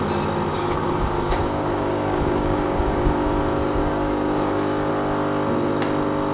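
Hot air rework gun blowing steadily onto a phone circuit board: a constant whirring drone with a held hum.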